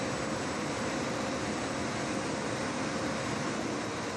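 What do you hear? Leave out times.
Ten-colour rotogravure printing press running at production speed, the film web moving through it: a loud, steady machine noise with a few faint steady whines over it.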